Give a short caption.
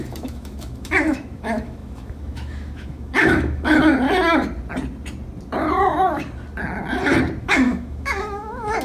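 A puppy barking and growling at its own reflection in a mirror.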